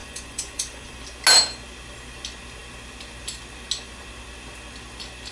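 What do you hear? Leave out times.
Utensils clicking and clinking against a plate.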